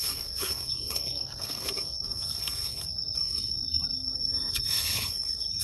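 Dry grass clippings rustling and crackling as they are pressed down by hand into a plastic bucket, packed layer by layer to force out the air. Behind it runs a steady high-pitched insect trill.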